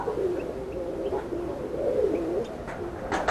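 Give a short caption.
Caged European goldfinches and other small finches calling in short bursts of rapid, rattling twitter, five or so of them.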